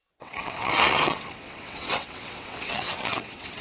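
After a brief dead silence at the start, rustling and crackling of dry leaves and brush being handled close to the microphone, with a few sharp snaps.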